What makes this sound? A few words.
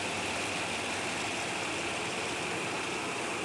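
diesel locomotive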